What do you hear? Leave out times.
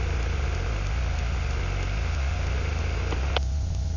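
Camcorder handling noise: a few light clicks and taps over a steady low hum and hiss.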